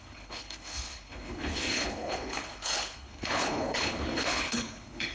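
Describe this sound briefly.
A kitchen cutlery drawer sliding open, utensils rattling as one is picked out, and the drawer pushed shut.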